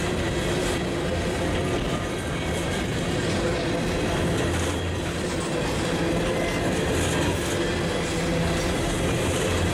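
Empty coal gondolas of a freight train rolling past, their steel wheels running on the rails in a steady, loud rumble with faint steady tones.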